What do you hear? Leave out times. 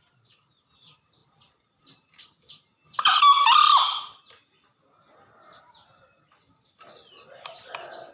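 Male green junglefowl crowing.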